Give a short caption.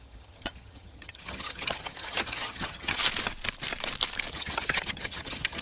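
Water poured from a kettle onto a campfire's hot embers, hissing and crackling as it puts the fire out.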